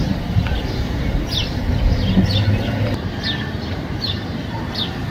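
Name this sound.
bird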